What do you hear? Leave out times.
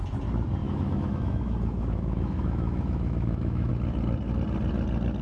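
Lowered extended-cab Chevrolet Silverado pickup's engine and exhaust running with a loud, steady low rumble as the truck drives slowly away.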